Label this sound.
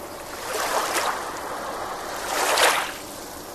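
ocean waves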